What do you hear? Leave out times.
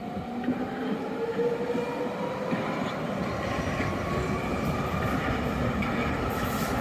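Hamburg U-Bahn electric train running away along the track, with rumbling wheel noise and a motor whine that rises slowly in pitch as it gathers speed.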